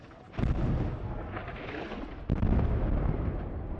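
Explosions of a strike on a high-rise apartment building: a loud blast about half a second in, a second sharp blast about two and a half seconds in, and a sustained rumble of falling debris between and after them.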